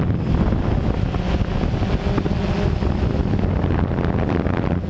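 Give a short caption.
Multirotor drone's motors and propellers whining steadily, heard from its onboard camera.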